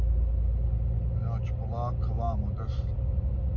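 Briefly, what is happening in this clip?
Truck cab interior at motorway speed.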